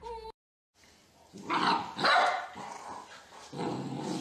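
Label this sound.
dog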